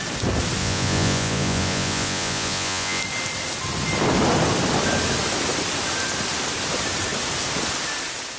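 Heavy rain falling steadily, with low rolls of thunder swelling about half a second in and again about halfway through, then fading out at the end.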